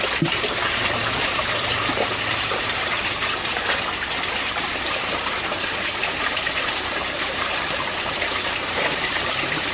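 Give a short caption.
Steady rushing water with an even hiss.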